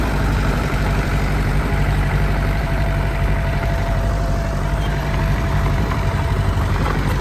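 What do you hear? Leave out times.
Komatsu D20P bulldozer's diesel engine running steadily.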